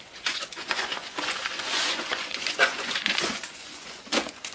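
Plastic wrap and a padded bubble mailer crinkling and rustling in the hands as a wrapped laptop is lifted out of a cardboard box, in irregular crackles.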